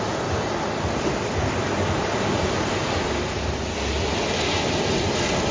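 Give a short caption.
Small ocean waves breaking and washing up a sandy beach.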